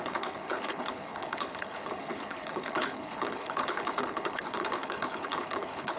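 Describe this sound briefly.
Young rabbit drinking from a hanging bottle's metal sipper tube, the ball valve in the tube clicking in a fast, steady ticking as it laps.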